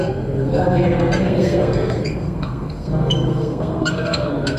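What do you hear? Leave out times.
Felt-tip marker writing on a whiteboard: a run of short squeaks and taps as each letter is drawn.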